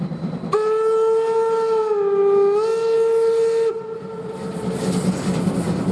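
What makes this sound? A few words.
steam locomotive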